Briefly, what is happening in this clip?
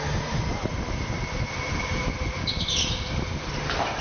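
Electric go-karts lapping an indoor track, heard onboard: motor whine rising and falling in pitch with speed through the corners, and tyres squealing on the track surface from time to time.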